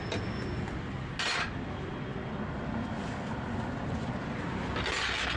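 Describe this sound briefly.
Steady hum of road traffic.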